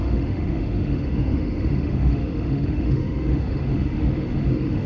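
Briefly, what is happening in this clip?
Cabin sound of a new Woojin-built Korail Line 3 electric multiple unit running along the track: a steady low rumble of wheels and running gear.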